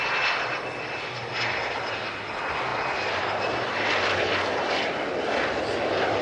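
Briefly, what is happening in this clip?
AMX light attack jet's Rolls-Royce Spey turbofan making a display pass.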